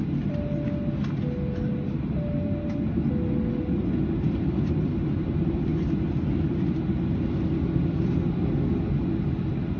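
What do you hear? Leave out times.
Steady low cabin hum inside a Boeing 737-800 as it taxis, its CFM56-7B engines at idle.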